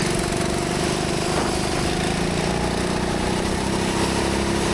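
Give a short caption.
Rental go-kart's engine running at a fairly steady pitch, heard from onboard the kart as it laps.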